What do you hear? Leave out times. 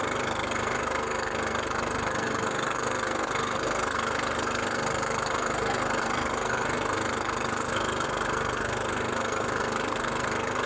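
Engine of a motorized outrigger boat (bangka) running steadily under way, over a constant rush of wind and water.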